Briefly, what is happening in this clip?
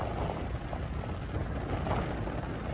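Wind buffeting the microphone: a loud, uneven rushing noise, heaviest in the low end, that swells and eases with the gusts.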